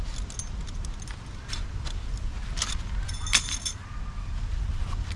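DAC aluminium tent pegs clinking together as they are handled: scattered light metallic clicks, with a brighter ringing clink about three and a half seconds in. A steady low wind rumble on the microphone runs underneath.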